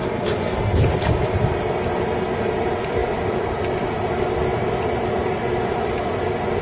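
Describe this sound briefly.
Steady hiss of pressurised gas flowing through a hose and an injection probe pushed into a rodent burrow in the soil. The gas is being delivered to suffocate the burrowing pests.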